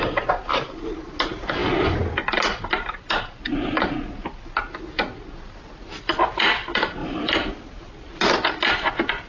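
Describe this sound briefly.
Irregular light clicks, metal taps and rustling from gloved hands working a hydraulic trim hose and its metal fitting into the back of a Volvo Penta SX Cobra gimbal housing.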